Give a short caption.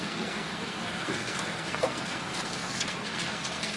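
A motor vehicle's engine running with a steady low hum.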